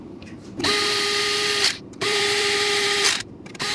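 Small electric screwdriver running in three short bursts of about a second each, a steady whine driving M3x20 screws home.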